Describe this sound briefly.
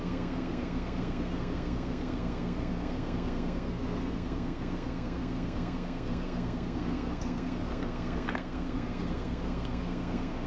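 Steady machine hum with an even rushing noise, like a running fan, unchanging throughout.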